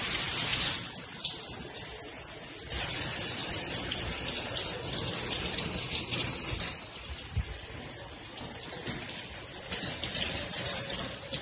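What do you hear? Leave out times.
Hurricane wind and heavy rain.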